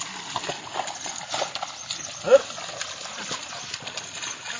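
Pair of oxen hauling a wooden leveling board through flooded paddy mud: irregular squelching and slapping of hooves and board in wet mud. A man's drawn-out, wavering call to the oxen opens it, and a short rising call comes about two seconds in.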